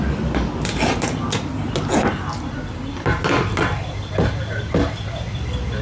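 Scissors and a roll of duct tape handled against a plastic trash-can lid: a string of sharp clicks and clacks, the loudest coming in the second half as the scissors are set down on the lid and the tape is worked.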